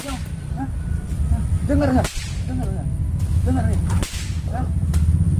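A whip lashing three times about two seconds apart, each stroke a sudden sharp crack.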